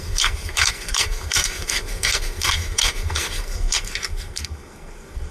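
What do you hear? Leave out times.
A run of sharp clicks and crackles.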